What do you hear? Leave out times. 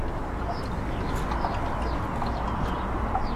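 Outdoor ambience: small birds chirping here and there over a steady background hiss and low rumble.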